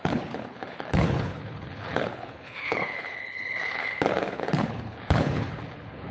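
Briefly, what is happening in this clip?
Fireworks display: aerial shells bursting in an irregular, continuous barrage of bangs over a steady hiss of crackle.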